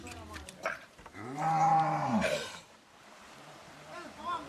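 Cattle mooing: one loud, long moo about one and a half seconds in, rising and falling in pitch, with fainter, shorter calls near the end and a few sharp knocks in the first second.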